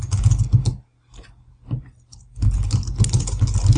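Computer keyboard typing: rapid key clicks with a low thud under each stroke, then a pause of about a second and a half in the middle, then more quick typing.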